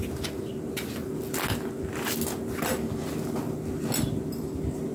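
Tent gear being handled on gravel: a few sharp clacks and knocks, the loudest about three seconds in, over a faint steady hum.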